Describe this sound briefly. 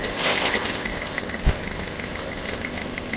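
A vehicle engine idling steadily.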